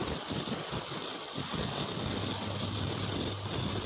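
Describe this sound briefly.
Gas brazing torch flame hissing steadily while a tube joint on a refrigerator evaporator is brazed with a filler rod.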